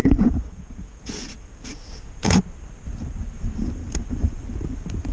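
Handling noise from a camera gripped close to the microphone: a few sharp knocks and bumps, loudest just after the start and about two seconds in, then faint irregular crackling.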